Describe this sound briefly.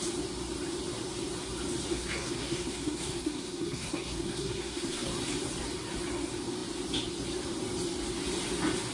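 Shower running behind a glass door: a steady hiss of water spray falling in the stall, with a few faint knocks.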